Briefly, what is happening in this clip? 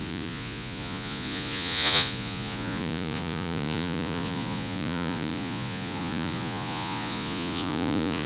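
Dry leaf litter and twigs rustling and crackling as hands pick through fallen sweet chestnuts and their spiny husks.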